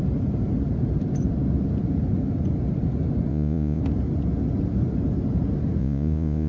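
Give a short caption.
Steady low rumble of an airliner cabin in flight, from engine and airflow noise.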